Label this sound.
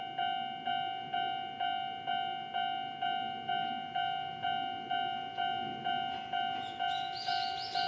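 level crossing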